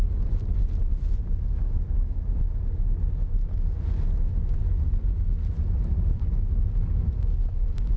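Steady low rumble of a car driving on an unpaved dirt road, heard from inside the cabin: tyre and engine noise with the body shaking over the surface.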